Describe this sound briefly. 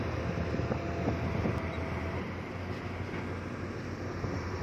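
Diesel engines of heavy earthmoving machinery running steadily with a low hum.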